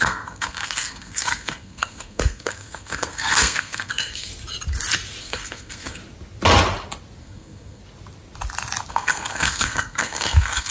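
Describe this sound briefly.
Glossy slime layered with soft clay being peeled, squeezed and folded by hand, giving irregular crackles, pops and clicks.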